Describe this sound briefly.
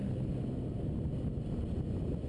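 A car driving along a paved road: a steady low rumble of engine, tyre and wind noise that holds even throughout.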